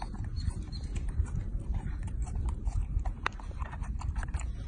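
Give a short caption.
Baby macaque biting and chewing peeled longan fruit close to the microphone.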